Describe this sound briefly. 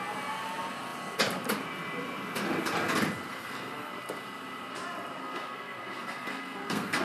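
Baumkuchen oven with its rotating spit running with a steady mechanical hum.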